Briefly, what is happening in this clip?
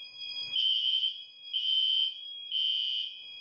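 System Sensor fire alarm horn-strobes on a Notifier system sounding the temporal-three evacuation pattern.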